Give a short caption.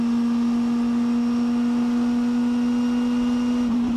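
Chrysler Viper GTS-R's V10 race engine heard from inside the cockpit on a flying lap.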